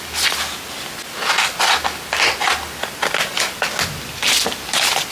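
Packaging being opened by hand: irregular crinkling, rustling and clicking, sparse at first and busier from about a second in.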